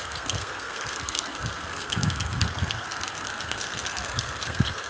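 Heavy rain pouring onto a concrete yard: a steady hiss full of sharp drop ticks, with irregular low rumbles underneath.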